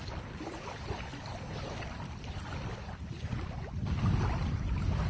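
Wind buffeting the microphone as a low, steady rumble, growing louder about three-quarters of the way through.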